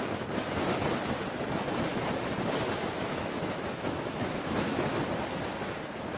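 Wind blowing across the microphone on an exposed mountain ridge, a steady rushing noise that eases briefly near the end.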